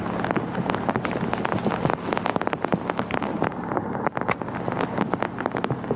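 Steady rain falling, with a dense, irregular patter of sharp individual drop ticks close by.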